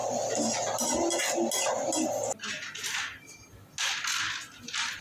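Spatula scraping and clinking against a non-stick wok as fried shallot-and-garlic oil is emptied into a glass jar, over a steady hum. About two and a half seconds in it gives way to a few brief swishes and clicks of clothes and plastic hangers being taken off a drying rack.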